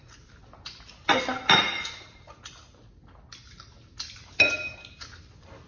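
A spoon and tableware clinking against ceramic bowls and plates during a meal: a short cluster of clatters about one and a half seconds in, then one sharp clink that rings on briefly about four and a half seconds in, with lighter taps between.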